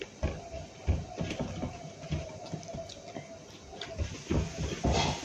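Eating rice by hand from a metal plate: fingers gathering rice against the plate and chewing, heard as soft, irregular clicks and taps.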